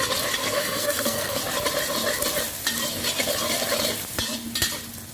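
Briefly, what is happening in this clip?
Metal wok spatula scraping and stirring eggs across a stainless steel wok while they sizzle in hot oil, being scrambled to half-done.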